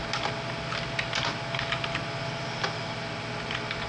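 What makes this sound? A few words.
keyboard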